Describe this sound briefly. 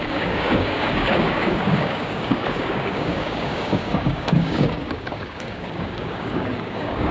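Wind buffeting the microphone and water rushing along the hull of a National 18 sailing dinghy under way. A few sharp knocks and rattles come from the sail and rigging as the crew douses the gennaker.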